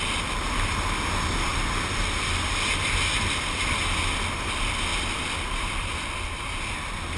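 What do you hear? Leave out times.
Wind rushing over a GoPro microphone and the steady hiss of gliding over packed snow on a downhill run.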